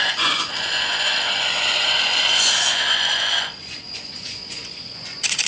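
Steady, high, buzzing insect call made of several fixed pitches, which cuts off abruptly about two-thirds of the way through. A fainter, thin, high insect tone carries on after it, and a short sharp click comes near the end.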